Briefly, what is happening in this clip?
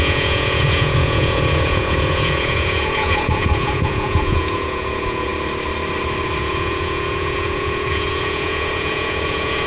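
Go-kart engine heard from on board, running hard.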